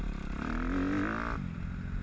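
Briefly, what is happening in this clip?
Dirt bike engine being ridden on a trail, revving up and dropping back repeatedly.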